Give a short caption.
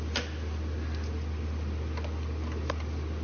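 A steady low drone, with a few sharp metal clicks as pliers work a spring hose clamp and the radiator hose is worked off the thermostat neck.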